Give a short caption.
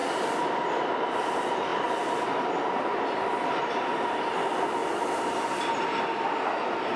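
Subway train running out past the platform of an underground station.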